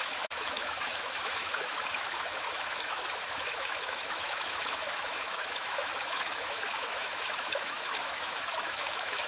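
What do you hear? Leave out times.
Steady hiss of running or falling water, with faint scattered ticks.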